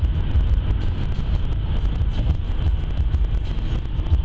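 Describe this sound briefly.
Car interior noise at motorway speed: a loud, steady low rumble of tyres, engine and wind heard inside the cabin.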